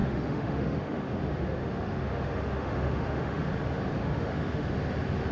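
Dodge Ram pickup's Cummins turbo-diesel engine idling with a steady low rumble.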